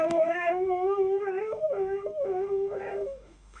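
Siberian husky howling: one long, wavering howl that steps up and down in pitch and stops about three and a half seconds in. A brief click sounds just after it begins.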